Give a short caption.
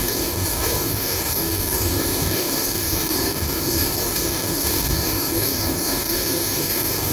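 Chicken sizzling as it cooks, a steady hiss throughout, with a few light clicks and knocks.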